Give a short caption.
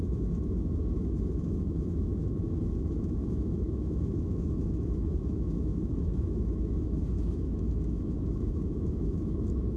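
Cabin noise in a Boeing 737-800 taxiing onto the runway: its CFM56 engines at taxi power make a steady low rumble with a faint steady whine.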